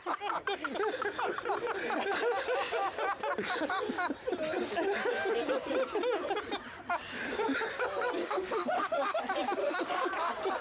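Several people laughing at once: overlapping chuckles and giggles that keep going without a break, laughter spreading through a small group.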